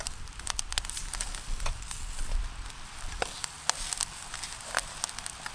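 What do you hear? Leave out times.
Charcoal fire crackling and popping under whole chickens roasting on green stalks.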